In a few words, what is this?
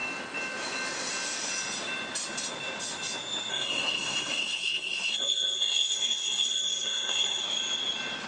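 freight train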